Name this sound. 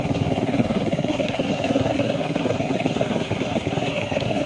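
motorcycle engine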